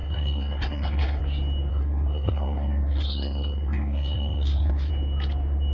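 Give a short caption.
Indistinct crowd chatter with scattered knocks and clicks.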